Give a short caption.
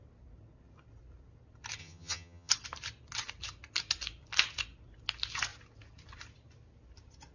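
Slime being kneaded and squeezed by hand.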